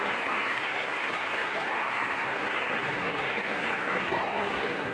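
Audience applauding, a steady dense clapping from a hall full of people.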